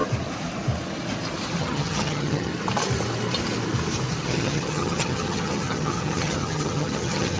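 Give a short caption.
Steady rush of a river stream flowing over rocks, with a few light clicks.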